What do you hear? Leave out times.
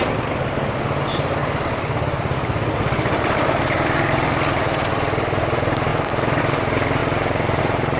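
Motorcycle engine running under way in traffic.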